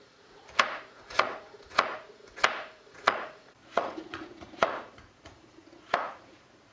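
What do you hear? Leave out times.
Kitchen knife chopping peeled carrots on a wooden cutting board.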